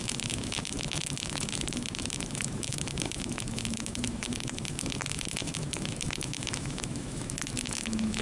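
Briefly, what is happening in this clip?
Wood fire crackling in a fireplace: dense, irregular sharp pops and snaps throughout, over a steady low hum.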